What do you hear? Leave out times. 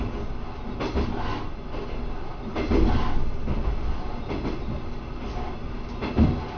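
A single-car diesel railcar running along the line, heard from inside the car: a steady engine and running hum.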